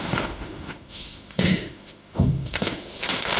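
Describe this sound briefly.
Blocks of magnesium carbonate gym chalk being snapped and crushed between bare fingers.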